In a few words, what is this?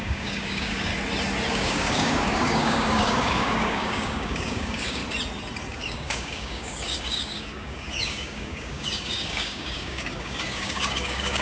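bird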